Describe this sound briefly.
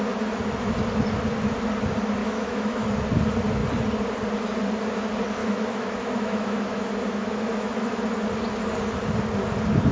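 A crowd of honey bees buzzing in a steady, continuous hum.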